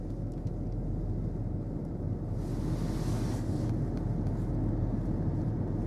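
A 2017 Ford Escape's engine idling, heard from inside the cabin as a steady low rumble, with the heater blower's air rush over it. The engine is still warming up from a cold start in below-freezing air. About two and a half seconds in there is a brief rise in hiss.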